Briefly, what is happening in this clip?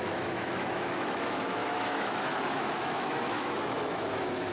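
Sportsman-class dirt-track race cars running laps around the oval, their engines a continuous loud drone with pitches rising and falling as cars pass.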